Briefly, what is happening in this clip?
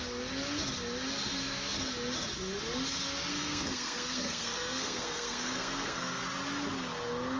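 BMW E30 doing a burnout. The engine is held high in the revs.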